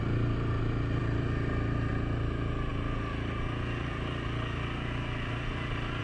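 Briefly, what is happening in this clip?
Suzuki King Quad 750 ATV's single-cylinder four-stroke engine running steadily while riding, its pitch drifting gently up and down, with a few short knocks scattered through.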